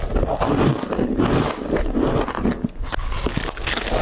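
Freezer frost being bitten and chewed: a dense run of crisp crunches and crackles.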